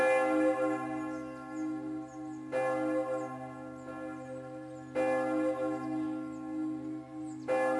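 A bell struck four times, about every two and a half seconds, each strike ringing on and fading over a low steady drone.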